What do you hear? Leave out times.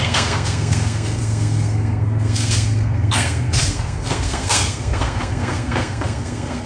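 Plastic cassette tape cases clicking and clacking as they are handled and sorted, several separate sharp knocks over a steady low hum.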